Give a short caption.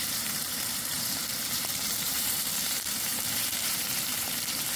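Thin-sliced beef brisket (chadolbaegi) sizzling loudly and evenly on a hot griddle over a gas burner.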